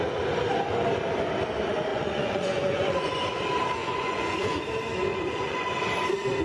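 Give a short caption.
New York City Subway R142A train pulling into the station and slowing, with loud steady rumble of wheels on rail.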